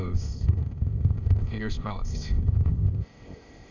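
Steady low rumble of a vehicle driving on a bumpy dirt road, heard from inside the cabin. It cuts off suddenly about three seconds in, leaving only a faint background.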